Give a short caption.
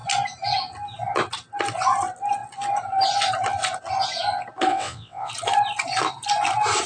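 Close-up chewing and crunching of crispy lechon kawali pork skin, a steady run of sharp crackles, with a wavering high-pitched call sounding on and off in the background.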